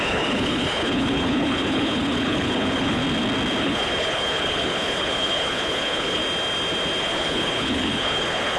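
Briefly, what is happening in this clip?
Radio-controlled model airplane's motor and propeller running loud in flight, picked up by an onboard camera.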